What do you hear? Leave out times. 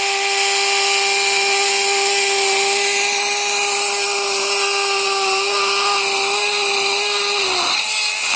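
Battery pruning chainsaw running with a steady high whine.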